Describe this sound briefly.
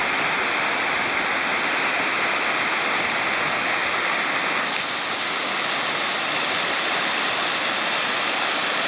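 Waterfall pouring down a rock face into a canyon pool: a steady, loud rush of falling water.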